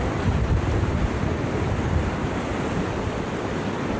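Fast-flowing river rapids rushing steadily, an even wash of water noise, with uneven low rumbling from wind on the microphone.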